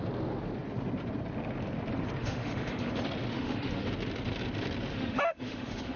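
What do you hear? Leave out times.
Australian cattle dog whining and yipping inside a car, over the steady rush of an automatic car wash's water spray.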